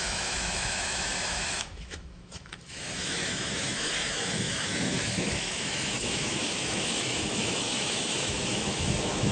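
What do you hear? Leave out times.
Pressure washer spraying down a mower.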